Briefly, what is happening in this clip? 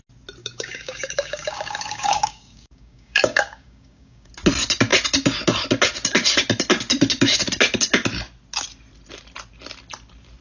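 Close-up mouth sounds of someone eating: chewing, crunching and lip smacks in irregular bursts.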